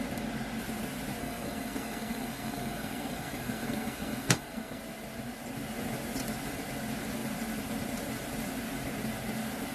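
Chopped onions frying in oil in a nonstick pan, a steady sizzle over a constant mechanical hum, with one sharp click about four seconds in.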